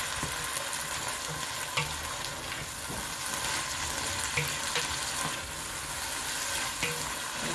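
Chopped onions, tomatoes and peppers sizzling in hot oil in an enamel pot while being stirred with a wooden spoon. A steady frying hiss runs throughout, with a few light clicks of the spoon against the pot.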